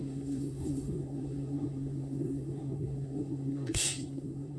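A steady low hum with a single sharp click about four seconds in.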